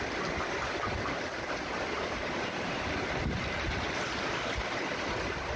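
Steady hiss of rain falling, with wind gusting on the microphone and a stronger buffet about three seconds in.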